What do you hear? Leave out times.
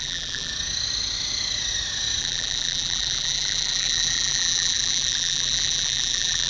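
Small radio-controlled helicopter's motor and rotor running at speed as it lifts off and flies: a steady high-pitched whine of several tones that waver slightly in pitch.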